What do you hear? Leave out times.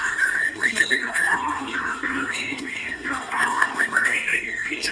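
White-rumped shamas calling: a busy, unbroken run of chirps, rattling phrases and whistles.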